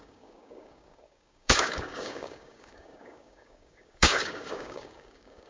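Two shotgun shots about two and a half seconds apart, each followed by an echo that dies away over about a second. The tail of an earlier shot fades at the start.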